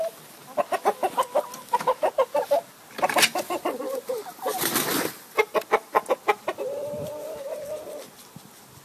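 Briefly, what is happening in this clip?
Chickens clucking in quick runs of short notes, with a few longer drawn-out notes in between.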